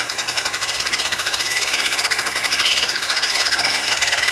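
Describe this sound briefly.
The electric motor and gearbox of a WPL C24 1/16-scale RC truck whining as it crawls over loose stones with a load of rocks in its bed, with rattling from the chassis. The whine wavers in pitch with the throttle.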